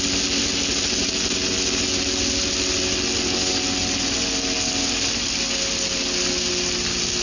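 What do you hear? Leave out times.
King mackerel steak pan-frying in butter and garlic in a nonstick skillet: a steady sizzling hiss.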